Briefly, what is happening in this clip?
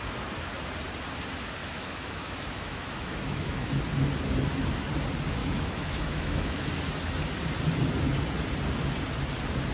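Steady hiss of heavy rain and rushing floodwater.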